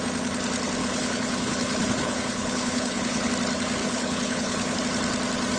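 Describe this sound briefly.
Engine of a 1968 Bucyrus-Erie 45C HydroCrane truck crane idling steadily.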